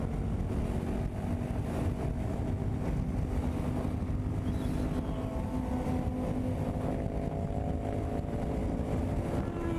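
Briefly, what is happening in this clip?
Yamaha MT-07's parallel-twin engine running at highway speed, around 140–150 km/h, under heavy wind rush on the microphone. The engine note holds steady throughout.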